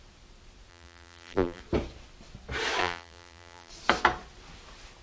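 Hand tools handled on a wooden workbench: two sharp wooden knocks, a brief scraping rustle, then two quick knocks as a long tool is laid across the freshly planed walnut board.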